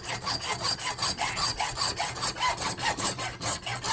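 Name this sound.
hand saw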